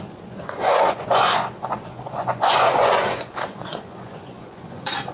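Ballpoint pen scratching along a steel ruler as a line is marked on the bag: a few short strokes, with a brief sharp sound near the end.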